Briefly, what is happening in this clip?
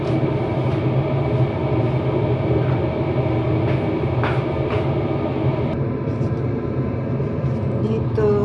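Steady mechanical hum of a running fan or motor, with a few faint clicks over it.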